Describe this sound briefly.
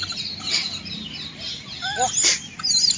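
Birds chirping and calling.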